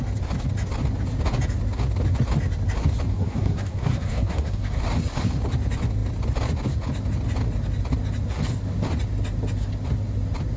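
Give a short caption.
Marker pen writing Chinese characters on paper: a run of short, light scratching strokes, over a steady low hum.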